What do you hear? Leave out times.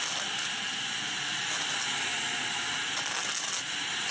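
Shark Navigator upright vacuum running on carpet, a steady motor and airflow hiss. Sharp clicks and crunches cut through it, some in quick clusters, as grit and debris are sucked up and rattle through the nozzle and hose.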